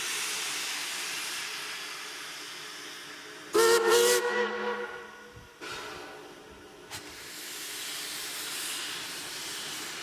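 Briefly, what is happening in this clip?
Steam locomotive No. 40, a Baldwin 4-6-0, hissing steam.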